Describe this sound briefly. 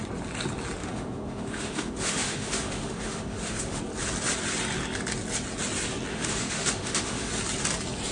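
Close-up eating sounds: a paper napkin and food-wrapping paper rustling and crinkling as greasy hands are wiped and chicken wings are handled, with small chewing and mouth noises, over a steady low hum.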